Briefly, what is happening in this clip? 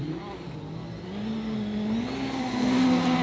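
Rallycross supercars' turbocharged engines revving hard, the pitch climbing and dropping again and again through gear changes and lifts as cars pass one after another.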